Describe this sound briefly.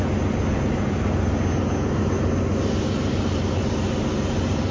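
Loud, steady engine-room machinery noise from running marine diesel engines: a dense, even drone with a low hum.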